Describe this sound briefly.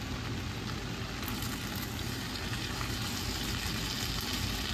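Udon noodles with cabbage, carrot and sausage sizzling in a pan, a steady hiss with fine crackles over a constant low rumble.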